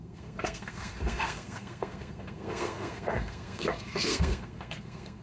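Handling noise: a run of soft rustles and scrapes as hands and metal picking tools shift on a lock held in a small vise, loudest near the end.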